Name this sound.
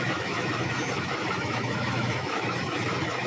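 truck engine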